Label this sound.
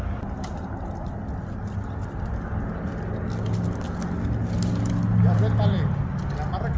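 chainsaw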